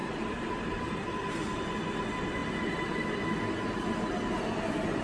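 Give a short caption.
NYC subway 7 train of R188 stainless-steel cars pulling into the station and slowing to a stop. A steady loud rumble of wheels and motors, with thin whining tones over it.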